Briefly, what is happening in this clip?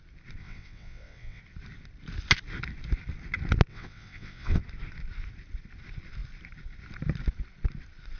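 Skis running through deep fresh powder, recorded on a GoPro.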